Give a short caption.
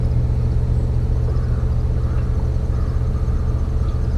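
Steady low hum with a few even higher tones, unchanging throughout.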